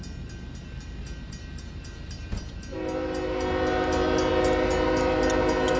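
Freight locomotive's air horn sounding a long, steady chord of several notes, coming in about three seconds in over a low rumble from the approaching train.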